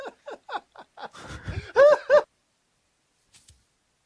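A man's manic, put-on laughter over a telephone line: a quick string of short pitched yelps, ending in two loud arching whoops about two seconds in, then the line falls silent.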